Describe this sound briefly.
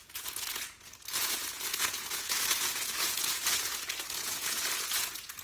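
Clear plastic bag crinkling as it is handled and pulled open to unwrap a small bottle. The crackle is irregular and continuous.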